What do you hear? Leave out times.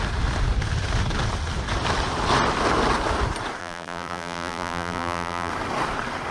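Skis hissing and scraping over packed snow during a downhill run, with wind rushing over the microphone. The noise swells and fades with the turns and drops away briefly a few times.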